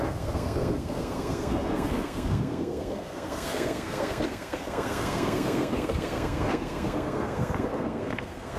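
A snowboard's edges carving and sliding over groomed, packed snow: a continuous rough hiss that rises and falls with the turns. Wind buffets the microphone at speed.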